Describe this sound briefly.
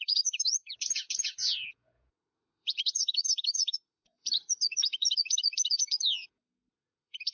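European goldfinch, an Algerian bird, singing.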